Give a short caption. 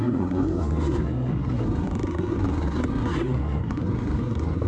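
Dirt bike engine running hard on a dirt track, heard from the bike itself.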